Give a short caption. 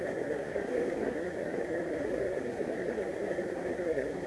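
Mountain stream rushing steadily over rocks in a shallow riffle, an even wash of water noise.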